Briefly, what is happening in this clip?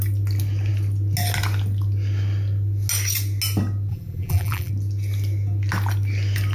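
Metal spoon stirring marinated chicken pieces in a glass bowl: irregular clinks and scrapes against the glass.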